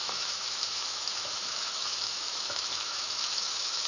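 Streaky bacon frying in clarified butter in a pan: a steady sizzle. A few faint knife knocks on a wooden cutting board sound over it.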